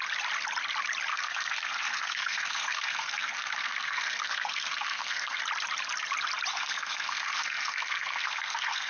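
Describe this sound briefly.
Gentle stream flowing: a steady trickling and babbling of running water, with fine splashes all through and no change in strength.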